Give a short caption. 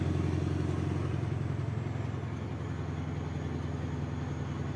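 Scania truck's diesel engine running steadily under way, heard from inside the cab, with road noise.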